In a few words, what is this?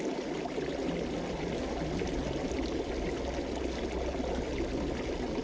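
water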